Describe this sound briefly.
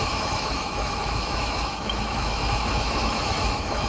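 Mercedes-Benz M117 4.5-litre V8 idling roughly and unevenly, misfiring and shaking, while its K-Jetronic fuel pressure is being turned down.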